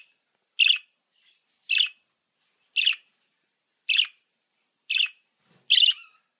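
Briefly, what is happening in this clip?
Budgerigar calling.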